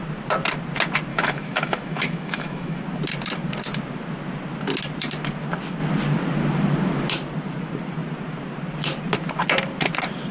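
A torque wrench ratcheting on a knock sensor bolt: short runs of sharp metallic clicks, a few at a time, with pauses between as the handle is swung back and pulled again to tighten the sensor to torque.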